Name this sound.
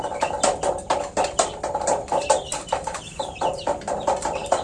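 chicken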